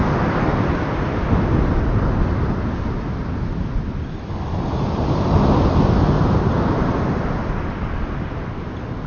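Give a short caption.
Surf breaking on the shore.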